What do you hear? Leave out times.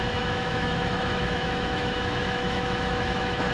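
Steady mechanical hum with a constant hiss and a few held tones, unchanging throughout.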